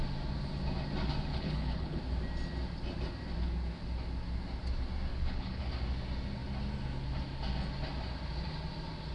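Komatsu demolition excavator's diesel engine running steadily under hydraulic load as it works its grapple, with several sharp clanks of metal and debris from the rubble.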